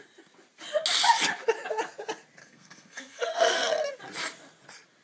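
Hushed, breathy laughter from people watching, in bursts about a second in and again around three and a half seconds.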